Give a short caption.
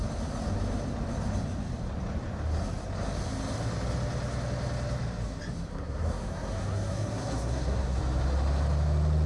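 1991 International 4900 dump truck's diesel engine idling, with a few brief hisses.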